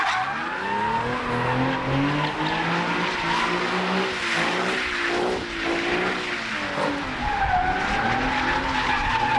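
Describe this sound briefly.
Nissan 370Z's V6 revving up and down over and over while it spins donuts, its rear tyres squealing continuously as they burn out.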